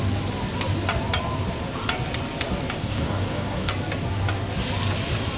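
Food sizzling on a hot cooking surface, with sharp clicks and taps of utensils at irregular intervals over a steady low hum.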